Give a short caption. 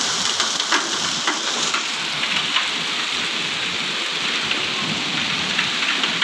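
Heavy rain mixed with hail pelting a concrete yard: a steady, dense hiss dotted with many sharp ticks of hailstones striking.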